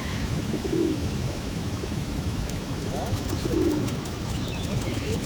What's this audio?
Soundscapes > Nature
Ambisonics Field Recording converted to B-Format. Information about Microphone and Recording Location in the title.